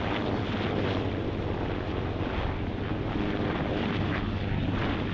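Marine UH-1Y Venom and AH-1Z Viper helicopters flying low past, a steady rotor beat over turbine noise.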